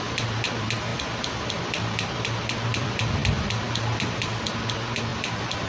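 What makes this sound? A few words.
fingernail tapping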